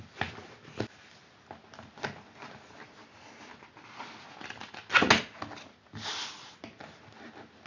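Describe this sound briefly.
Hardcover sketchbooks being handled on a wooden table: scattered knocks and taps as the pads are moved and set down, with rustling and sliding.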